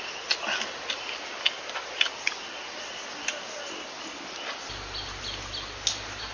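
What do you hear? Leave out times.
Near-quiet outdoor ambience: a faint steady high hiss with short, sharp clicks and ticks scattered through it.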